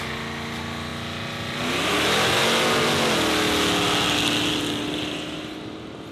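A V8 drag car's engine running at full throttle. It grows loudest from about one and a half seconds in, its pitch climbing and then dropping back to a steady lower note as the sound fades.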